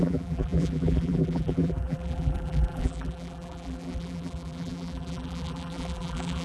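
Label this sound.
wind noise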